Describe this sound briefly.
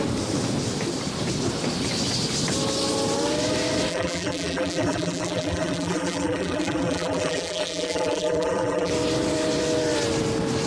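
Reading 2102, a T-1 class 4-8-4 steam locomotive, blowing its chime whistle in two long blasts, each a chord of several tones that slides up as the whistle opens and sags down as it closes. A steady rushing noise of the running train carries on underneath.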